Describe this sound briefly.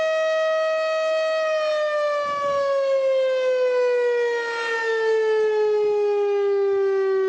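Federal Signal STH-10B electromechanical outdoor warning siren sounding its steady alert tone.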